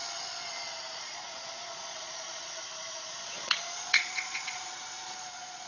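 Small toy quadcopter's electric motors and propellers whining steadily overhead, the pitch wavering slightly as it hovers. A few brief sharp sounds come about three and a half to four and a half seconds in.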